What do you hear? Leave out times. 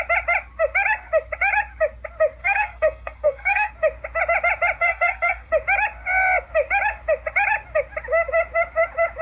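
Recorded quail calls used as a hunting decoy.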